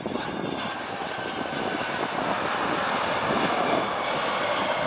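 Airbus Beluga's General Electric CF6 turbofan engines running as the freighter rolls out on the runway just after touchdown: a dense jet noise with faint whining tones that grows steadily louder.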